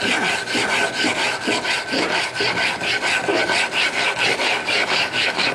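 A wide steel Japanese plane blade rubbed rapidly back and forth on a wet 500-grit waterstone: a gritty scraping repeating at about four to five strokes a second. The strokes are raising a burr along the whole edge.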